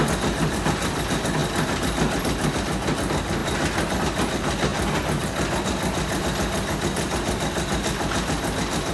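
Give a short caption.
Belt-driven millstone grinder and its overhead belt wheels running while grinding corn, a loud, steady, rapid mechanical clatter.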